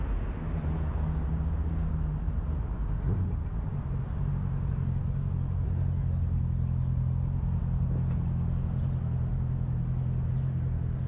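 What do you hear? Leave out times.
Road traffic: cars driving past.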